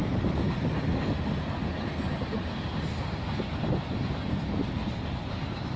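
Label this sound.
freight train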